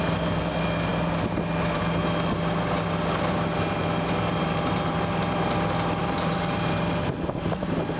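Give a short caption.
John Deere 9300 tractor's diesel engine idling with a steady hum.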